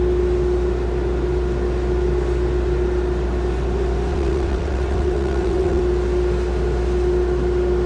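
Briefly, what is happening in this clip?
A large car ferry's engines running with a steady low drone and a humming tone, unchanged throughout, as the ship manoeuvres into its berth.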